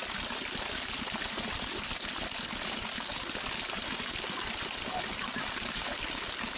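Steady, even rush of falling and flowing water from a waterfall and the stream channels around it.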